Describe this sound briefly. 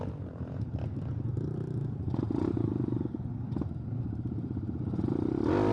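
Trail motorcycle engine working over rough, rocky ground, with knocks and rattles from the bike.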